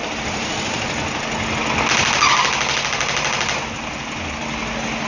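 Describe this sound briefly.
Diesel engine driving a kora-kora pirate-ship ride through an open, loud exhaust.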